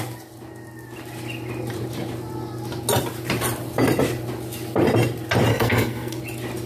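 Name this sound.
welding arc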